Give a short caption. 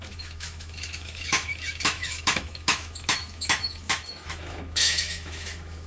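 Thin stainless-steel sheet-metal cylinders and rings clinking and knocking against each other and the floor as they are handled.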